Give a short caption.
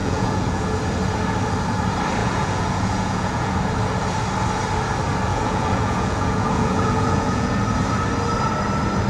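Jet engines of taxiing airliners running at low power: a steady whine over a low rumble.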